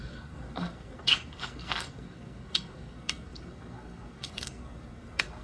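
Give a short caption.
Close-miked Dungeness crab shell being cracked and picked apart by hand: about ten sharp, irregular cracks and clicks, some in quick clusters, with no steady rhythm.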